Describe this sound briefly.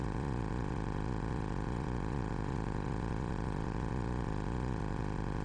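A loud, steady droning hum made of many even tones, with no breaks or rhythm.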